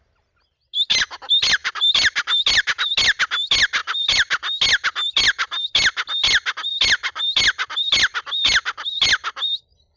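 Grey francolin (teetar) calling: a long run of loud, harsh notes, about two or three a second, each sliding sharply down in pitch. It starts about a second in and breaks off near the end.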